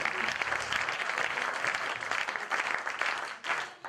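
Audience applauding, a dense crowd of hand claps that thins and dies down near the end.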